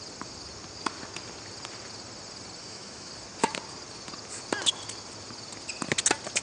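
Tennis ball bounced a few times on a hard court, then a racket striking the serve about three and a half seconds in and the return coming back a second later, with a quick run of sharp knocks near the end. A steady high chirring of insects runs underneath.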